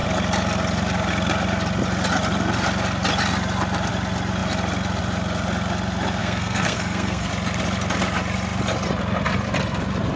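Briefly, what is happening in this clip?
Captain compact tractor's diesel engine running steadily under load as it pulls a disc plough, with the discs scraping and cutting through dry soil.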